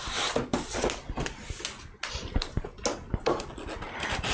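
A cardboard box being slid across a wooden tabletop and handled: scattered scrapes, taps and rustles, with a louder knock near the end.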